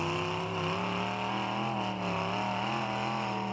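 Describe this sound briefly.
Demolition derby car engines revving hard, their pitch rising and falling as the cars shove against each other.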